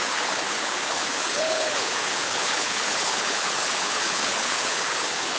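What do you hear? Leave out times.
Waterfall close by: a loud, steady rush of falling and splashing water.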